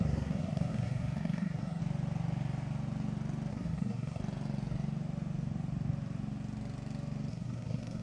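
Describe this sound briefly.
Riding lawn tractor's engine running steadily.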